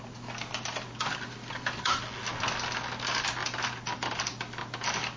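Hard plastic parts of a 1985 Matchbox Robotech Veritech fighter toy clicking and clacking irregularly as the unscrewed fuselage is handled and worked at to pull it apart, with one sharper click about two seconds in.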